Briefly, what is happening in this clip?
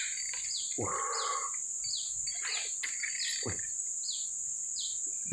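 Birds chirping in a quick repeating series.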